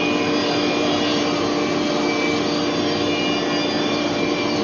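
CNC cutting machine with a round saw blade running: a steady mechanical hum with several steady higher tones over it.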